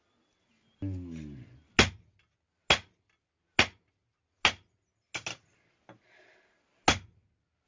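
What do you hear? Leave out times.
Hand hammer striking hot metal held on an anvil.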